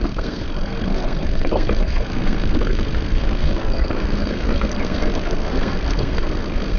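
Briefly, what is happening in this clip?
Orbea Rallon enduro mountain bike riding down a dirt and grass singletrack: a steady heavy rumble of wind on the microphone under the crunch of tyres over earth and stones. Frequent small clicks and rattles come from the bike over bumps.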